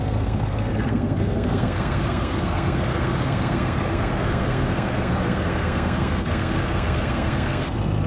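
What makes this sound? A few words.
threshing machine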